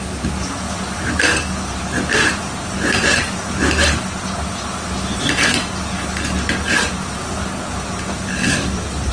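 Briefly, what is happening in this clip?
Kitchen knife slicing tomatoes on a ceramic plate.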